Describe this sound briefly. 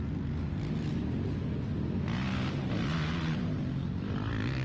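Racing quad (ATV) engines running hard, their pitch rising and falling over and over as the throttle opens and closes.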